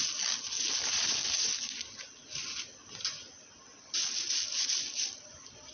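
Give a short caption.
Plastic and paper grocery bags rustling and crinkling in irregular stretches as they are handled, with a few short pauses.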